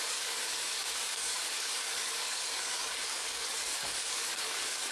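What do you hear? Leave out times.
Chopped onion and garlic sizzling in olive oil in a stainless steel stock pot over medium heat: a steady frying hiss.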